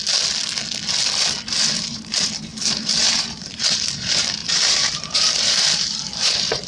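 Clear plastic packaging bag crinkling as a foam hamburger squishy is squeezed and handled inside it: a run of irregular crackles with several sharper snaps.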